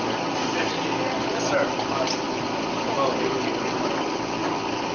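Indistinct murmur of several people talking quietly over a steady background hum, with a couple of faint clicks about one and a half seconds in.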